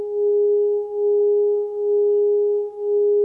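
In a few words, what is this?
drone tone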